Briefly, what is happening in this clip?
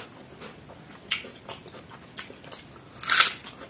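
Close-up eating sounds: a man chewing and crunching food in irregular clusters, with the wet squish of water-soaked rice (pani bhat) being mixed and squeezed by hand on a steel plate.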